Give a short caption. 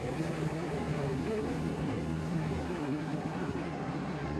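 Taiwan Railway DR3000 diesel multiple unit's diesel engines running hard under full power as the train pulls out close by, a thick, deep, steady engine drone.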